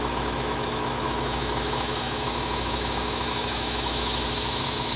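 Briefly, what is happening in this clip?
Work Sharp Ken Onion Elite belt sharpener running at low speed with a steady motor hum.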